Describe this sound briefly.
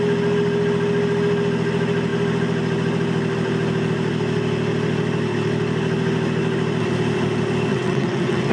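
Old 1967 Ford F250 truck engine running at a rough idle.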